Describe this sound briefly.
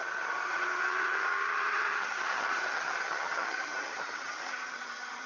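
600 cc supersport racing motorcycle's engine heard onboard at racing speed under a constant rush of wind.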